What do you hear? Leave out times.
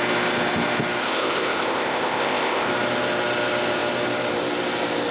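Two Payne PH15 1.5-ton heat pump outdoor units running in heat mode: a steady hum with several even tones under the rush of the fan.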